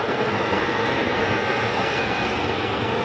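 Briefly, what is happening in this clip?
Lockheed Martin F-35B Lightning II hovering in its vertical-landing mode, its F135 jet engine and shaft-driven lift fan running with a steady, loud roar of rushing exhaust and faint thin whining tones over it.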